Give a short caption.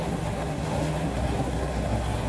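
A boat's engines running steadily under way, a low drone mixed with the rush of water from the churning wake.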